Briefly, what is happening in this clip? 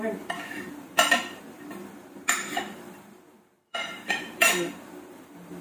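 Kitchen knife cutting food on a plate, the blade knocking and clinking against the plate with four sharp clinks, the last two close together.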